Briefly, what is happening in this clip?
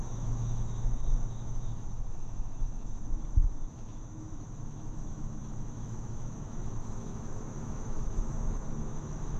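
Steady high-pitched insect chorus of crickets.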